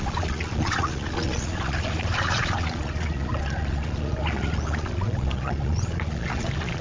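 Pond water splashing and churning as a dense crowd of fish and softshell turtles thrash at the surface while feeding, with a few sharper splashes over a steady low rumble.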